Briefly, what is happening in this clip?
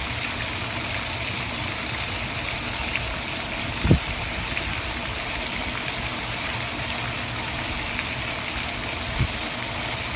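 Steady outdoor background noise at a pond, with a couple of brief low thumps.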